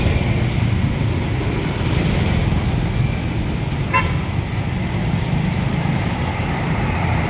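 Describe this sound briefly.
Street traffic: motor scooter and car engines running past on a road, a steady low rumble that swells and fades as vehicles go by.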